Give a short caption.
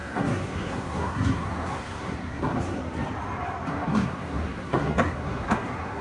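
Abrasive velcro disc punching machine at work.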